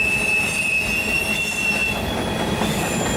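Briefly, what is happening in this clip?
Freight train cars rolling past with steel wheels squealing against the rails: long, high-pitched squeals, several at once, over a steady rumble of the cars.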